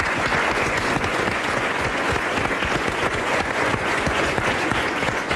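Studio audience and panel applauding: steady dense clapping that fades out near the end.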